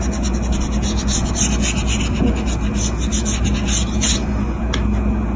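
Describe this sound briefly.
Watercolor brush stroking wet blue paint across paper, faint, in runs of short strokes with brief pauses between them.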